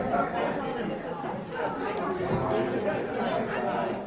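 Indistinct chatter of several people talking at once in a large room, no one voice standing out.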